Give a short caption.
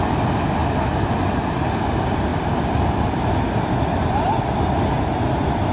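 Steady rushing of river water pouring over a low concrete weir, an even noise without breaks, strongest in the low range.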